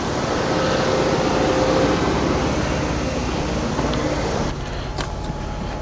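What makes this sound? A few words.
car engine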